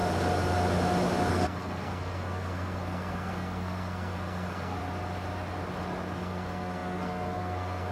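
Steady drone of heavy machinery in a thermal power plant hall: a low hum with a faint higher whine. About one and a half seconds in it drops abruptly to a quieter, duller hum that goes on steadily.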